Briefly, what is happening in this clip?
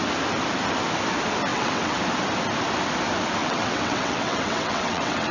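River rapids.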